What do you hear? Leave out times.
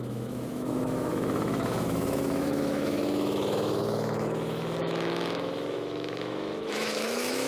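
Ford Mustangs accelerating past one after another, their exhaust notes rising in pitch as they pull away.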